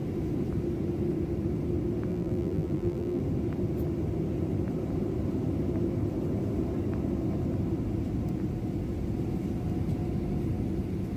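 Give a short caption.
Cabin noise of a Boeing 737 MAX 9 taxiing at low engine power: a steady low rumble, heard inside the cabin.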